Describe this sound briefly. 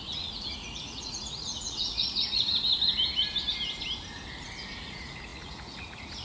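Birds chirping and twittering in a continuous chorus of short, high calls and quick trills.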